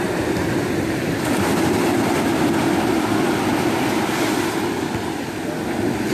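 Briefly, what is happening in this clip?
Small sea waves breaking and washing up a sandy beach.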